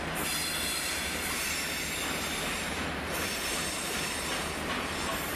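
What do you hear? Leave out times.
EWS Class 66 diesel locomotive, a two-stroke V12, running with a steady engine note as it draws through.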